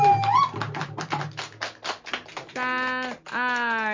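The last sung note ends with a short upward turn, then two people clap their hands in a quick run of claps lasting about two seconds. Near the end a voice calls out in long, drawn-out syllables.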